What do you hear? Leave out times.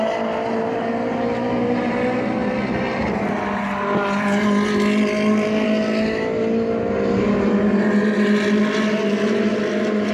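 Race car engines running at speed, their pitch rising and falling again and again as cars go by, over a steady drone.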